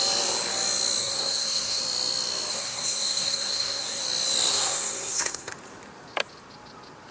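Blade Nano CP X micro RC helicopter flying: a steady high whine from its electric motor and rotor blades over a hiss. It swells briefly, then cuts off about five seconds in, followed by a few clicks and a single sharp tick.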